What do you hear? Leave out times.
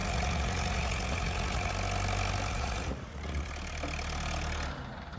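The Perkins A4.236 four-cylinder diesel of a Massey-Ferguson 50E tractor loader runs steadily as the tractor drives and works its loader. The engine note breaks off and changes abruptly a few times.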